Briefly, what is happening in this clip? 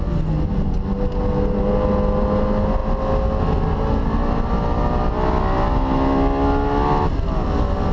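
Lexus LFA's V10 heard from inside the cabin on a race track.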